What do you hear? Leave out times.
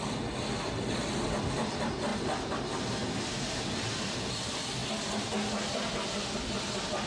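1935 Orenstein & Koppel 0-4-0 narrow-gauge steam locomotive running.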